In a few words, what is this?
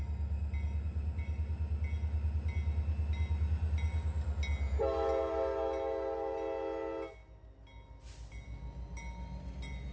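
locomotive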